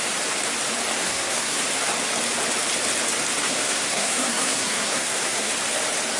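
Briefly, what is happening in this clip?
Steady rain falling: an even hiss of many drops that holds at the same level without a break.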